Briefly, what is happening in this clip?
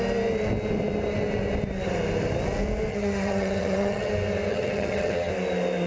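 DJI F450 quadcopter's brushless motors and propellers whining up close from the onboard camera, several pitches rising and dipping together as the throttle changes.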